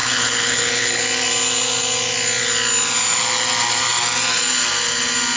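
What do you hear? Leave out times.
Small electric radio-controlled helicopter, an Align T-Rex 250 SE, hovering: a steady high motor whine with the rotor's buzz, its tone swirling as the helicopter drifts about. A ticking heard from it is the canopy rattling, not a mechanical fault.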